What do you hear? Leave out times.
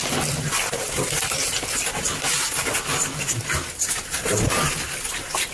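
Slime being pressed and worked by hand on a plastic-covered tabletop: faint handling noise with a few short, separate squishes and pops.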